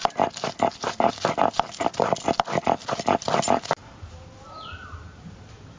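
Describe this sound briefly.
Garlic cloves being crushed on a Bengali shil-nora, the grooved stone slab, with the hand-held grinding stone.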